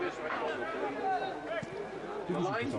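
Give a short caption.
Mostly speech: men's voices around an outdoor football pitch.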